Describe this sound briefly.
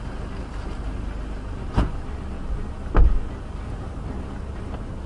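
Three sharp thumps over a steady low rumble.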